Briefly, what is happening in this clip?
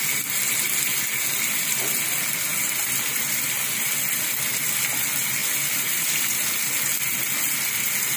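Steady hissing sizzle of chicken and green beans frying in a pan on a gas stove.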